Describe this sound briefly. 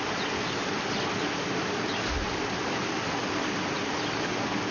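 Jungle ambience.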